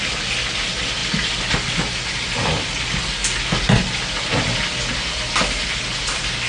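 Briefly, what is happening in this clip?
Chicken frying in a pan, a steady sizzle, likely a batch being browned for brown stew chicken. A few sharp knocks of a knife striking a plastic cutting board as bell pepper and tomato are sliced.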